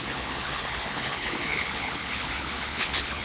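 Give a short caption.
Water spraying steadily from a hose nozzle onto a concrete fountain, rinsing off sanding dust: an even hiss of spray that switches on just before and holds at a constant level.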